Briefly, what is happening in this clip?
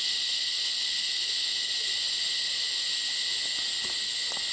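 A dense chorus of insects.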